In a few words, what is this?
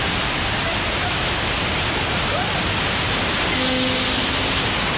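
rushing noise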